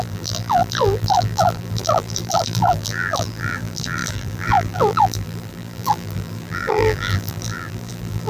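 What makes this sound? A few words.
francolin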